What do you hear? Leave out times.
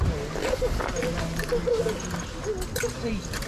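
T-shirts being handled and rummaged through a plastic bag: cloth rustling and plastic crinkling, with scattered small clicks.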